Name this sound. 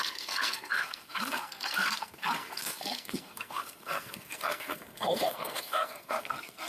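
dog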